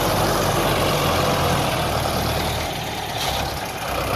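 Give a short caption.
Farm tractor engine running in deep mud.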